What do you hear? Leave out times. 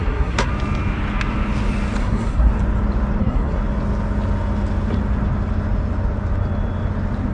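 Steady low engine hum idling without change, with a few faint clicks and knocks over it.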